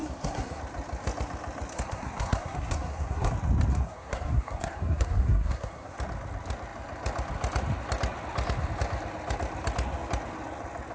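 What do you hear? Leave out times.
Small mini tractor's engine running steadily with a rapid, even beat while it pulls a stone-weighted inter-row cultivator through crop rows.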